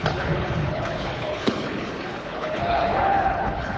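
Ice hockey sticks and puck clacking on the ice in an indoor rink: two sharp clacks, about a third of a second in and again near 1.7 seconds, over the scrape and hum of the game.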